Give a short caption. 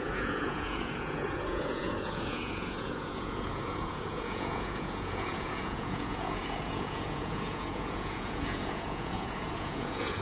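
An AS350 Écureuil (H125)-type single-engine turbine helicopter running on the ground with its main rotor turning. It gives a steady mix of turbine noise and the fast beat of the rotor blades.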